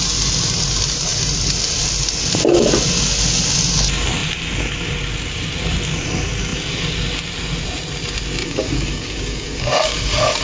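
Chopped onion, peanuts and chana dal frying in hot oil in a nonstick kadai, a steady sizzle as the onion is sautéd with a little salt to dry it out. A few sharp knocks of the stirring spoon on the pan, the loudest about two seconds in, and scraping near the end.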